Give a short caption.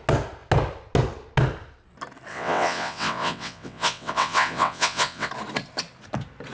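Hand-pumped sausage-tube sealant gun being worked.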